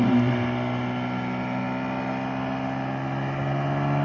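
Outboard motor running at a steady speed, one even engine tone, as the fishing boat pulls away across the water.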